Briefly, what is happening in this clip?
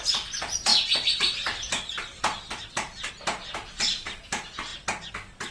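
Bajra millet dough being slapped between the palms to shape a rotla: a long run of short, quick pats.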